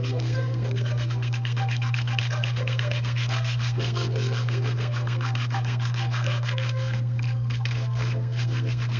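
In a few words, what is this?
scratchboard scratching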